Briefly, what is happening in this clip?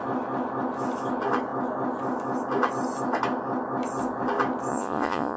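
Simulated diesel engine idle from the RC CAT 140H grader's sound module: a steady, rhythmic chugging with a few sharp clicks scattered through it.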